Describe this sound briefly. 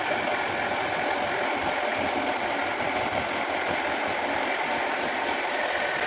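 Handsaw teeth scraping a guava root spinning on a wood lathe: a loud, steady rasping cut over the running lathe.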